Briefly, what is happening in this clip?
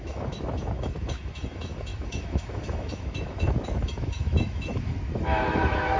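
Low rumble of an approaching CSX freight train.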